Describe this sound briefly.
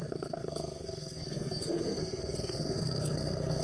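Lions fighting, growling and roaring.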